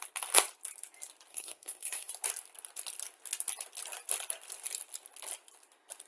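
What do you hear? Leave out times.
Thin clear plastic bags crinkling as plastic model-kit sprues are handled.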